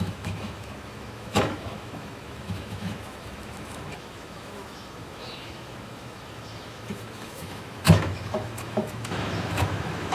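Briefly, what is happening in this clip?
Carving knife cutting into a small wooden lure body.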